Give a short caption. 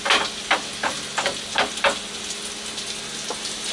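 Sausage, potatoes, carrot and green peppers sizzling in margarine in a frying pan, while a utensil stirs and scrapes them, clacking sharply against the pan several times. A steady low hum runs underneath.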